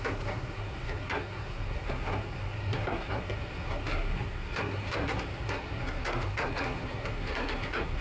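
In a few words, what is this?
rain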